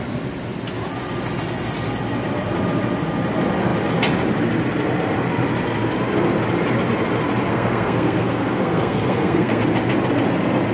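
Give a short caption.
Robopac Rotoplat 708 turntable stretch wrapper running through a wrap cycle: a steady drive and machine noise as the turntable spins the load and stretch film unwinds from the carriage roll, with a faint whine that rises and falls.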